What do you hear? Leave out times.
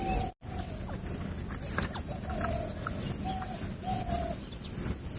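Soft, low clucking notes in short runs from caged grey francolins, over a steady pulsing chorus of chirping insects, with a few brief sharp chirps now and then.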